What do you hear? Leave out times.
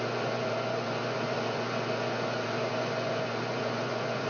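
Metal lathe running with its three-jaw chuck spinning a steel workpiece: a steady machine hum with several steady whining tones.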